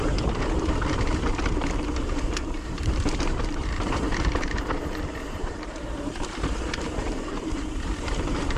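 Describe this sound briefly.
Mountain bike riding fast down a dirt singletrack: tyres rumbling and the bike rattling over the rough trail, with wind buffeting the camera's microphone.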